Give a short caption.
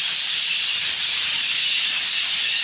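Many budgerigars chattering at once in a breeding room: a dense, steady, high-pitched din that sounds almost like a hiss.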